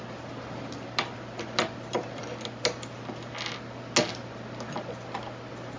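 Lego bricks clicking and clattering as a child handles them at a pile on a wooden table and sets them into a cardboard egg crate: about eight light, scattered clicks with a short scrape, the loudest click about three and a half seconds in.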